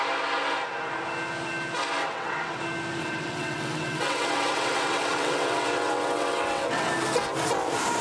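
Union Pacific diesel freight train passing at speed: its locomotive horn sounds a chord for most of the first seven seconds, with short breaks, over the diesel engines. The horn's pitch bends as it passes. Then the freight cars roll by with a rumble, clatter on the rails and a steady high squeal.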